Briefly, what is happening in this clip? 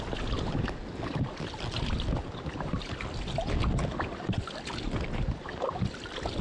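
Water sloshing and splashing, with scattered knocks and clicks throughout.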